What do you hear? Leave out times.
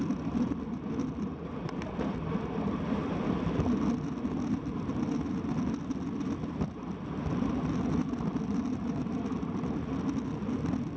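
Wind rushing over an action camera's microphone on a road bike descending at speed, mixed with tyre noise on the asphalt: a loud, steady rush, with two sharp clicks late on.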